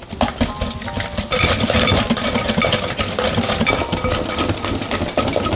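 Wire balloon whisk beating eggs into thick chocolate brownie batter in a glass mixing bowl: quick wet strokes with the wires clicking and scraping against the glass, getting louder and denser about one and a half seconds in.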